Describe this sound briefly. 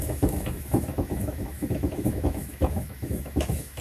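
Hands working at a car's front wheel well: scattered knocks, clicks and clatter from parts and tools being handled.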